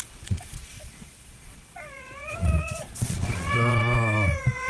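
Cat meowing in long, drawn-out cries held on a steady high pitch: a short one about two seconds in, then a longer one from about three seconds in that is still going at the end. A couple of faint clicks come near the start.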